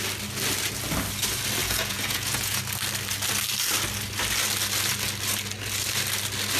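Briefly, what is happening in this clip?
Plastic packaging bag crinkling and rustling as it is handled and pulled off the card printer.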